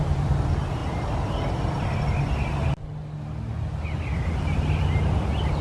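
Songbirds chirping faintly here and there over a steady low rumble.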